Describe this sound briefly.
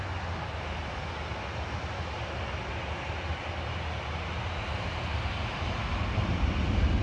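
Airbus A320 jet engines at takeoff power during the takeoff roll.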